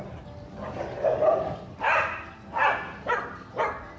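Dogs barking: a couple of lower barks about a second in, then four sharp barks roughly half a second apart.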